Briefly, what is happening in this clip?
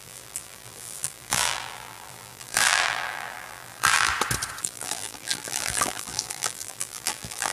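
An axe splitting firewood on a chopping block.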